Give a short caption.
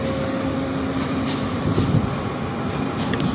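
Steady hum of a ship's machinery at one constant pitch with overtones, under a loud, uneven rushing noise of wind on the microphone.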